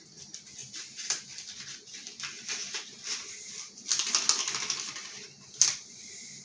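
Torn cardboard and clear-plastic pencil packaging crinkling and crackling with many small clicks. There is a longer burst of crinkling about halfway through and a sharp click shortly after.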